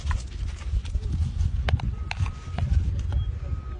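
Spotted hyena biting into a watermelon: a few sharp crunches spread over a low rumble of wind on the microphone.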